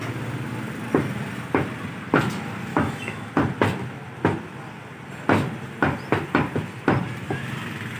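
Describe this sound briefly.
Heavy meat cleaver chopping boneless buffalo meat into cubes on a wooden log chopping block: sharp, irregular chops, over a steady low hum.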